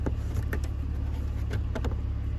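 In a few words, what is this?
hand tool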